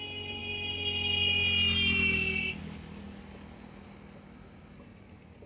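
An engine passing close by: a steady pitched drone with a high whine that swells for about two and a half seconds, drops slightly in pitch about two and a half seconds in, then fades away.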